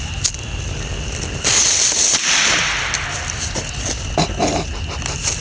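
A small firecracker going off on a tree stump about one and a half seconds in: a sudden bang with a rush of noise that fades over about a second. A couple of sharp clicks come before it.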